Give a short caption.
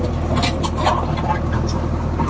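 JCB 3DX backhoe loader's diesel engine running steadily, heard from inside the cab.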